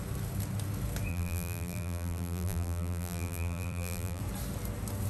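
Yard ambience: a steady low hum, a bird's short high note repeating about every two seconds, and faint crackling from burgers cooking on a small charcoal grill.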